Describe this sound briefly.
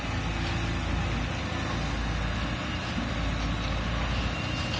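Caterpillar 320C hydraulic excavators' diesel engines running steadily under load while digging and swinging in wet mud.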